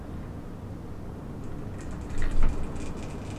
room, Novigrad, Croatia - doors
room, wind, thunder, rain, creaking with doors, steps ...